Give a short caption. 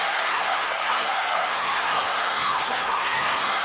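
Basketball dribbled on a hardwood gym floor.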